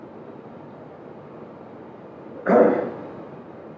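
A single short, loud cough from a man, about two and a half seconds in, over faint room hiss.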